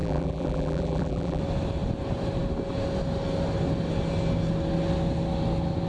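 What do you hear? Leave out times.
Airbus A330 jet engines at climb power just after takeoff: a steady rumble with a few held humming tones, mixed with wind noise on the microphone.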